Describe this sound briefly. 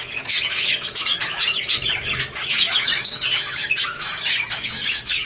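A group of budgerigars chattering, with a continuous stream of short chirps and harsh squawks.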